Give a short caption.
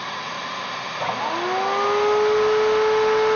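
Router in a router table starting and spinning up to a steady high whine, with a shop vacuum on the dust hose running alongside.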